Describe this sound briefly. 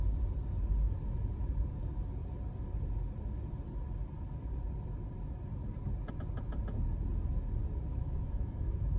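Low, steady rumble of a car's engine and road noise heard from inside the cabin, creeping in slow traffic and swelling and easing slowly in loudness, with scattered light ticks.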